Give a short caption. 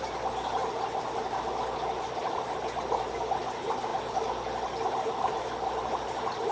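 Steady bubbling and trickling of aquarium water from an air-driven sponge filter.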